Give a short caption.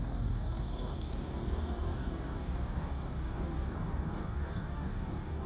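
Bus on the move: steady engine and road noise that holds at an even level.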